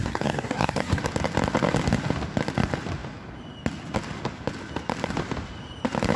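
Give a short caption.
Aerial fireworks in a finale barrage.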